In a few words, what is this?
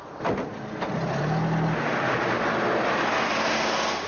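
car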